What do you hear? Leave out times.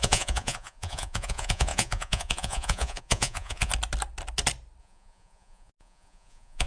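Computer keyboard typing.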